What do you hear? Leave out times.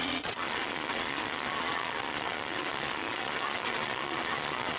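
Race-pit ambience: machinery humming steadily with a faint high whine and voices in the background.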